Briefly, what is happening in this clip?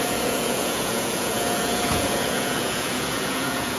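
Dyson ball upright vacuum cleaner running steadily while pushed over carpet, with a faint whine that comes and goes.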